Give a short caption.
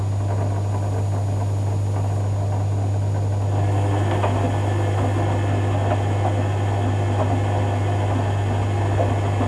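Zanussi FJ1093 Jetsystem front-loading washing machine in the wash stage of a cotton cycle.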